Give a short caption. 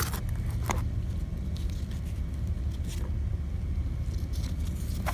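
Gloved hands handling the parts of a disassembled Detroit DD15 crankcase breather: scattered light clicks and knocks of plastic and metal parts.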